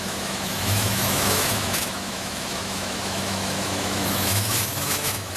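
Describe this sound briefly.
Vertical form-fill-seal packaging machines running together in a factory hall: a steady hum under a dense mechanical hiss, with a few short surges of hissing.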